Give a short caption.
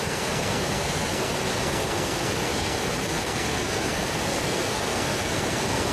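Muddy floodwater of a storm-swollen creek rushing and churning over rocks, a loud steady rush of water.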